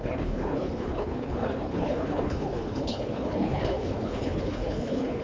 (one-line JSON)
{"title": "Leuven, Belgique - People enjoying the sun", "date": "2018-10-13 15:10:00", "description": "Into the main commercial artery, people enjoy the sun and discuss quietly.", "latitude": "50.88", "longitude": "4.70", "altitude": "20", "timezone": "GMT+1"}